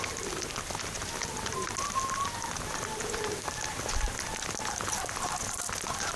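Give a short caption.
Domestic pigeons cooing faintly and low while they feed, with scattered light clicks of pecking at grain on the ground.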